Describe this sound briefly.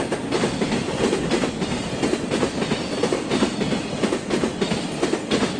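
Freight train of container flatcars rolling close past on the Tokaido freight line: a dense, rapid clatter of wheels over the rail joints.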